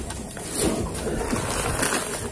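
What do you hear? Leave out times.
Black plastic polybag crinkling and bundled ficus cuttings rustling as they are handled, in several short, scattered bursts.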